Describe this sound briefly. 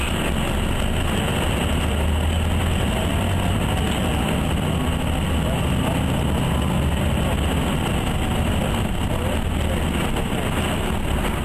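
Cabin noise aboard a moving NovaBUS RTS city bus: the engine and road noise run steady and loud.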